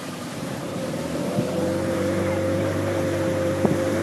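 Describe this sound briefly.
Motorized canoe's outboard motor running.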